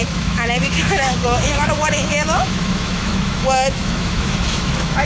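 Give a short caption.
Steady low rumble of a bus's engine and road noise heard inside the passenger cabin, with voices talking over it.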